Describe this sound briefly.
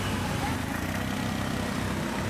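Steady street traffic noise with people talking.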